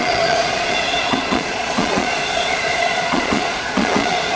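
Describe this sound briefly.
A Chinese SS8 electric locomotive and its 25T passenger coaches pass close by at speed. The wheels click over the rail joints again and again over steady high-pitched tones.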